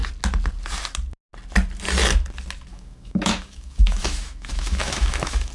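A padded paper mailer being slit with a small blade and torn open by hand, in repeated bursts of rustling, crinkling and tearing. The sound cuts out completely for a moment about a second in.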